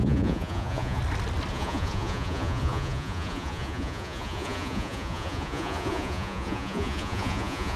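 Small sea waves lapping and trickling against shoreline rocks, a steady quiet wash.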